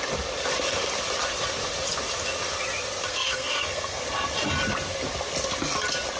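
Cassava pieces deep-frying in a pot of hot oil, sizzling steadily, with a few faint clinks of a metal utensil against the pot and bowl as the fried pieces are lifted out.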